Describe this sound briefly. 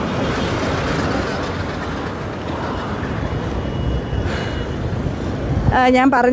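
Road traffic passing on a highway.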